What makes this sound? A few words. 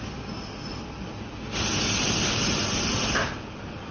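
steam wand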